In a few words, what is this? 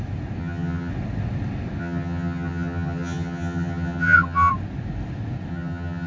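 chirps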